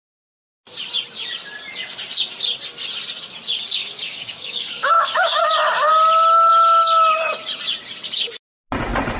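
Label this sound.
tractor engine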